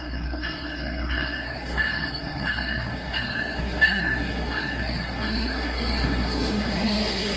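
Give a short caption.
Bilevel commuter train pulling into a station platform, its wheels squealing in several high, steady tones as it brakes, with a few light wheel clicks.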